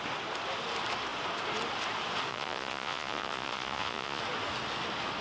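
Steady splashing of several water polo players swimming in a pool, with faint distant voices.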